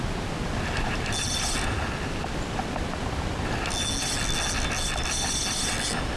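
Spinning reel whirring with a high steady tone while the rod is bent under a hooked fish, in two spells: briefly about one and a half seconds in, then for about two seconds from four seconds in. A few light ticks in between.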